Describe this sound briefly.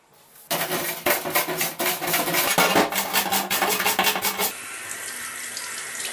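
Rusty steel axe head scrubbed by hand with a scouring pad in a stainless steel sink with cleaning agent.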